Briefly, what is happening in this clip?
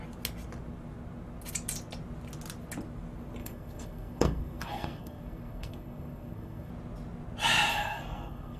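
Metal spoon clinking and scraping against a plastic dessert cup, with the cup's wrapper crinkling, in scattered short bursts.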